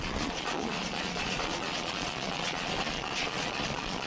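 Rubbing on a painted surface: a rapid run of strokes as paint is rubbed back by hand and with a flat tool, bringing out grain-like marks from the red layer underneath.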